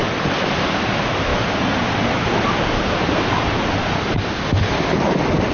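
Steady rush of flowing water. Two sharp knocks come close together a little over three and a half seconds in.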